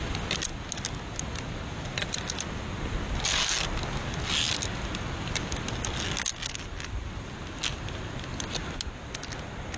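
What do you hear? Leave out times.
Metal carabiners of a via ferrata lanyard clinking and scraping against the steel safety cable and its clamps, many sharp irregular clicks.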